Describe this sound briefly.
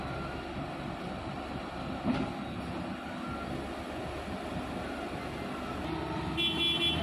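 Heavy diesel engines of a Caterpillar motor grader and a loaded Hino dump truck running under load as the grader starts towing the stuck truck by chain.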